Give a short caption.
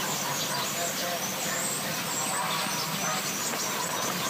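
Geese calling faintly, short calls coming on and off over a light background hiss.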